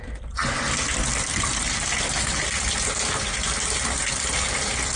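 RV bathtub faucet turned on about half a second in, water then gushing steadily into the tub as the line is run clear of winterizing antifreeze.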